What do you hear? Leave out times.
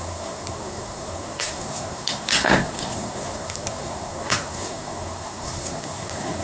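Plastic K'nex rods and connectors clicking as they are snapped together by hand: short, sharp clicks at irregular intervals, sometimes two or three in quick succession.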